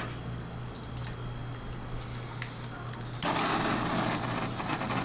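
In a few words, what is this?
blowtorch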